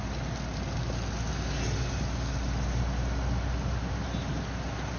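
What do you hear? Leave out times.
A moving vehicle heard from inside its cabin: steady engine hum and road noise, with surrounding traffic.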